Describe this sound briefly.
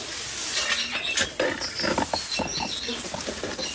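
Steel spade scraping and chopping into root-bound soil while digging out a bamboo clump: a run of small irregular scrapes and clicks.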